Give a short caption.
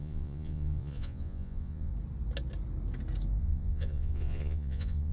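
Car cabin noise while driving slowly: a steady low rumble of the engine and tyres.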